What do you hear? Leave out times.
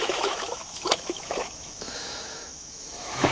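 Shallow creek water splashing and trickling as a person wades and scrambles through it in mud, with scattered light knocks.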